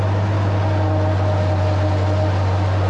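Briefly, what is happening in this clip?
International 1256 tractor and pull-type New Holland 790 forage harvester running steadily while chopping standing corn. A constant deep drone with a fainter, steady higher hum above it.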